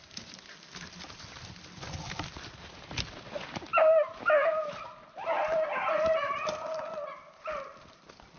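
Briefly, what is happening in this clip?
Rabbit-hunting dogs baying on a chase: a long run of pitched howls and yelps.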